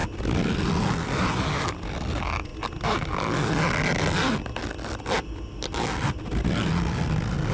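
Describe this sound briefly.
Zipper of a zip-around leather ear-cleaning kit case being drawn along close to the microphone, with scraping and rubbing of the case. It comes in long stretches broken by short pauses.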